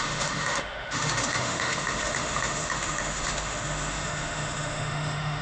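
A steady low hum with a fainter steady high tone, briefly dropping out about a second in, with scattered faint clicks over the first few seconds.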